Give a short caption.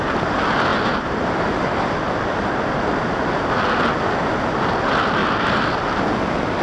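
Electric motor and propeller of an AXN Floater Jet RC plane, heard from its onboard camera in flight with wind rushing over the microphone.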